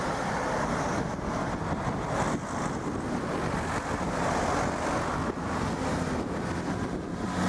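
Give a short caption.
Road traffic crossing a railway level crossing: cars and vans driving over the rails one after another, with a few brief knocks as tyres cross the rails.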